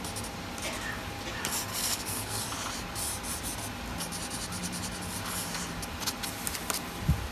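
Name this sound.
wax crayon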